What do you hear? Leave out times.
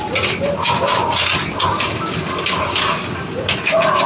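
Metal grommets of curtain panels clicking and knocking against a curtain rod as the panels are slid on, in many light, irregular clicks.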